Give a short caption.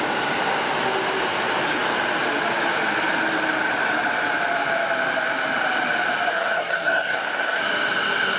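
JR East E233-7000 series electric train pulling out of an underground station, its inverter and traction motors whining in a stack of tones that climbs steadily in pitch as it accelerates.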